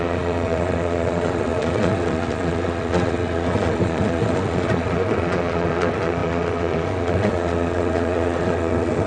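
John Deere 1025R subcompact tractor's three-cylinder diesel engine running steadily under load while its rear PTO-driven King Kutter rotary tiller churns the soil. A steady high whine sits over the engine, with a few sharp ticks.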